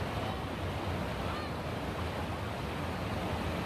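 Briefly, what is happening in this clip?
Waterfall and stream water rushing steadily, a constant wash of falling and flowing water.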